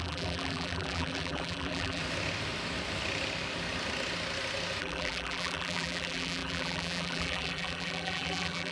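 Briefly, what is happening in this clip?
Farmall M tractor's four-cylinder engine running hard under steady load, dragging a weight-transfer pulling sled.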